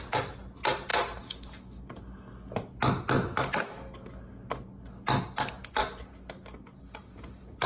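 Hammer striking a long screwdriver to chip the remains of an old glued-in PVC toilet flange out of the drain pipe: sharp taps in short runs of two to four, with pauses between, worked gently so as not to crack the pipe.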